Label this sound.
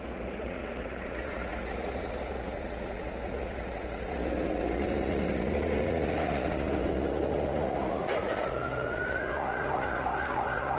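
siren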